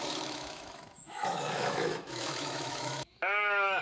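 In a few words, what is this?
animal calls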